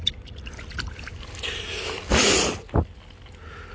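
Shallow river water splashing in one short burst a little past the middle, followed by a single short knock.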